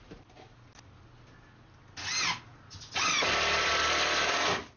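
Cordless drill run in two goes: a short trigger blip about two seconds in, then a steady run of about a second and a half at full speed that cuts off just before the end.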